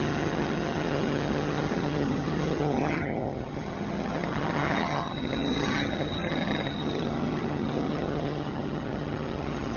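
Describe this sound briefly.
Yamaha RX-King single-cylinder two-stroke motorcycle engine ridden hard at speed. The engine note climbs and drops in steps with gear changes.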